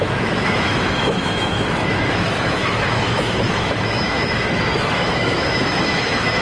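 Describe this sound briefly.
Steel wheels of a Herzog welded-rail train's loaded flatcars rolling past on jointed track, with high-pitched squealing from the wheels as the cars round a curve.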